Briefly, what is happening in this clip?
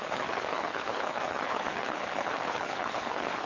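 Heavy monsoon rain falling steadily, a dense even hiss of drops on the road and standing water.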